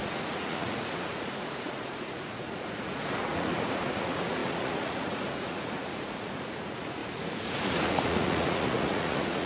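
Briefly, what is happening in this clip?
Ocean surf: waves breaking and foam washing in a continuous rushing hiss.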